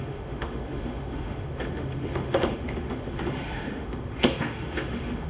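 Scattered clicks and knocks of hose fittings being handled and fitted onto the water inlet of a Kärcher K1700 electric pressure washer, plastic and metal tapping together, the loudest knock about four and a half seconds in.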